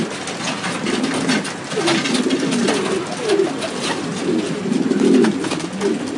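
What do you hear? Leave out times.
Several young racing homing pigeons cooing, low rolling coos overlapping one after another throughout, with scattered sharp clicks and taps among them.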